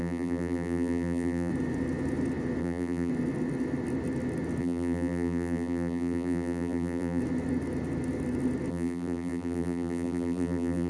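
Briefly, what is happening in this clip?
Jet airliner cabin noise in flight: a steady low rush of engines and airflow heard from inside the cabin, with a thin steady whine above it.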